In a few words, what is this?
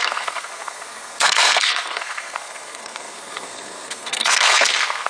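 rifle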